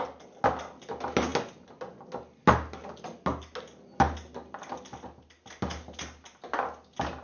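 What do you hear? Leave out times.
Foosball table in play.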